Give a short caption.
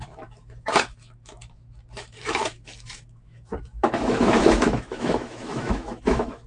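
Foil trading-card packs being handled on a table: irregular crinkles and taps.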